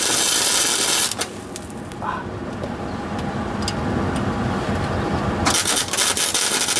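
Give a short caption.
Flux-core wire-feed welder arc crackling in two bursts.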